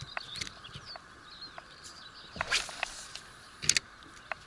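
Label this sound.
fishing reel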